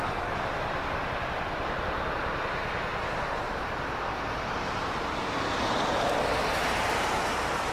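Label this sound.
traffic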